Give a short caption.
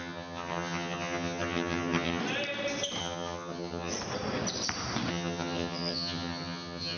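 Basketball dribbled on a gym floor, with repeated sharp bounces, during a game in a large echoing gym. Short high squeaks from sneakers are scattered through, along with players' voices and shouts.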